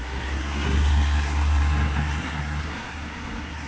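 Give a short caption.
A car passing by.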